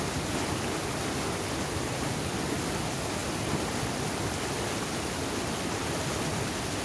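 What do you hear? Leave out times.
Fast mountain river rushing over rapids: a steady, dense water noise.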